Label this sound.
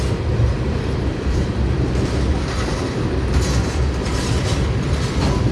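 rumble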